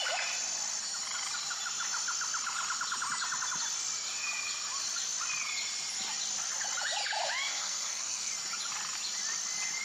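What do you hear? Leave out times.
Tropical rainforest ambience of bird calls over a steady high-pitched drone.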